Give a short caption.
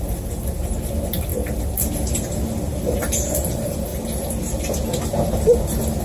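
Food frying in oil in a pan on the stove: a steady sizzle with a few sharp pops of the hot fat.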